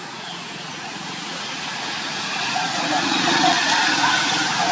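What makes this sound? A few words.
monkey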